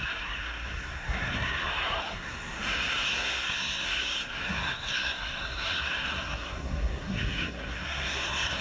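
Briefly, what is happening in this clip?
Steady rush of wind across the camera's microphone during a parachute descent under an open canopy, loud and even.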